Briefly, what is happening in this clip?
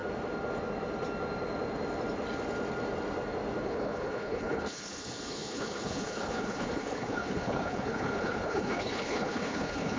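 Diesel-electric locomotive engines running, from BL class BL32 and X class X43.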